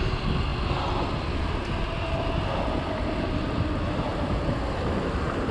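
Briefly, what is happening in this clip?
Steady low rumble of a running motor vehicle.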